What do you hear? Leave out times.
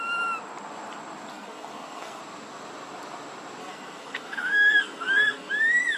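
Baby long-tailed macaque crying.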